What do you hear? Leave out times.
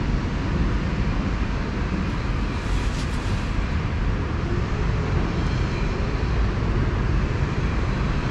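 Steady rumble of distant city traffic.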